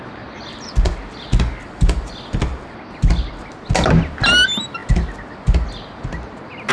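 Slow, heavy footsteps on a wooden plank floor, one dull thump about every half second to second, then a louder door sound near the end.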